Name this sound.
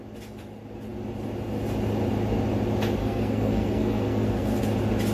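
appliance hum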